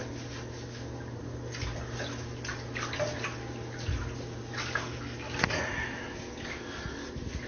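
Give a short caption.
Water splashing and dripping in a bathtub as a wet cat is lathered and handled.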